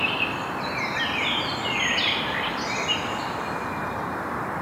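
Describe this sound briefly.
Evening forest ambience.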